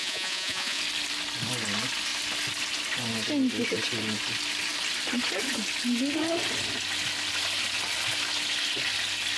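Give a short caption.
Trout pieces sizzling steadily as they fry in oil in a nonstick pan, with a spatula now and then scraping and tapping against the pan as pieces are turned and lifted out.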